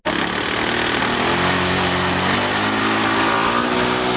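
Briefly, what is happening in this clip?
A Seagull AT-6 Texan radio-controlled model airplane's engine runs steadily at low throttle.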